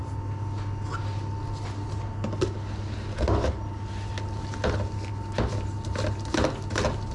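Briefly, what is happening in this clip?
Glass jar and bottles clinking and knocking on a kitchen countertop while oil is poured into the jar.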